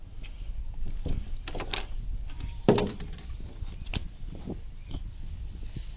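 Wind rumbling on the microphone, with irregular knocks and clatter as the jointed wooden swimbait is pulled out of the water and handled over the wooden dock; the loudest knock comes about two and a half seconds in.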